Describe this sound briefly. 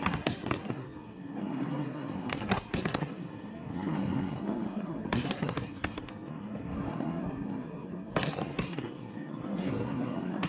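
Aerial firework shells bursting in a dense barrage: many sharp bangs in quick succession over a continuous rumble of reports and their echoes.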